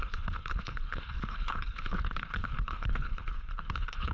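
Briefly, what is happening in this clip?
Mountain bike ridden along an off-road trail: a steady rumble of tyres and wind on the microphone, with rapid, constant rattling and clatter from the bike over rough ground.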